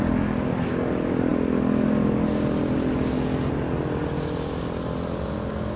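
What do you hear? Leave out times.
Uphill road traffic: loaded diesel cargo trucks, cars and motorcycles passing, with a heavy truck engine running under load and a low rumble throughout.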